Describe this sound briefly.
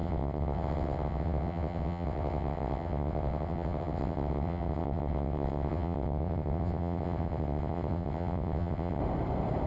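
Motorcycle engine running steadily at cruising speed on a dirt road, heard from a camera mounted on the bike, with a constant low rumble and rush of noise.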